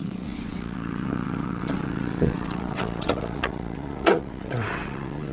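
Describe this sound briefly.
A pickup truck's hood being unlatched at the grille and lifted: a few sharp metal clicks and clunks.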